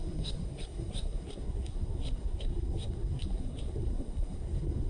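A bird calling a series of about eleven short, high, evenly spaced notes, nearly three a second, each sliding down slightly; the series stops about four seconds in.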